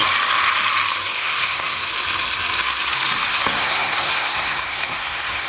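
A whole raw chicken set into hot melted butter in a pot, sizzling as it goes in and then frying steadily as it starts to brown.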